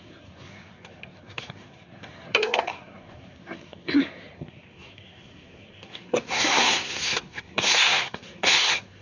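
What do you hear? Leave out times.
Loose potting soil being scraped up off a hard floor and tipped back into a pot.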